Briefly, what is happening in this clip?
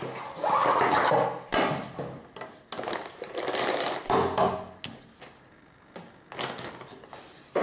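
Handling noise as a gaming mouse and its cable are taken out and laid on a table: irregular rustling in separate spells, with a few sharp knocks.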